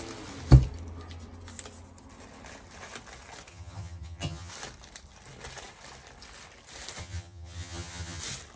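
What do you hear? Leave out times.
Plastic sheeting crinkling and rustling in short bursts as hands press a plastic-wrapped resin bowl down over a mold.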